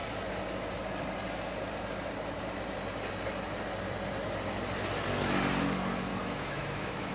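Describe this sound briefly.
Toyota forklift's engine running steadily as it drives along the road, heard from close behind over wind and road noise.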